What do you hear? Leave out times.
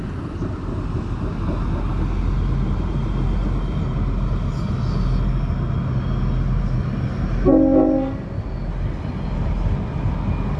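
Queensland Rail Spirit of Queensland diesel tilt train running past.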